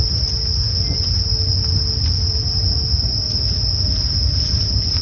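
Crickets trilling, one steady unbroken high-pitched note, over a low rumble, with a few faint ticks of tomato vines being handled.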